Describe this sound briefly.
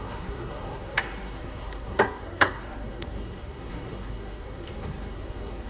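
Table tennis ball clicking off bats and table: a few scattered single clicks and short groups early on.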